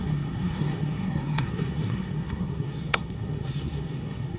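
A small bird chirping: short high notes that rise quickly, in a pair about a second in and another pair near the end, with a few fainter chirps between. Under it runs a steady low hum, and a single sharp click comes about two and a half seconds in.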